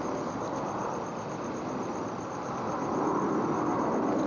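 A cricket chirping in a fast, even pulse, over low background noise that grows louder about two and a half seconds in.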